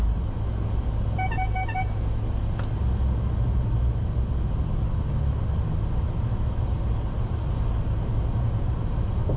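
Steady low road rumble of a car driving at highway speed, heard from inside the cabin. About a second in, a quick run of four short high beeps sounds, followed by a single click.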